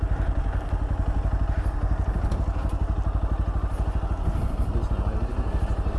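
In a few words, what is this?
motorcycle engine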